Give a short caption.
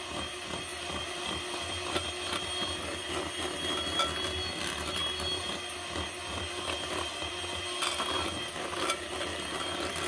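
Small electric hand mixer running steadily, its twin beaters whisking thick cake batter in a glass bowl.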